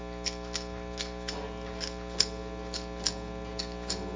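Steady electrical hum from the stage sound system, with soft, light ticks about twice a second.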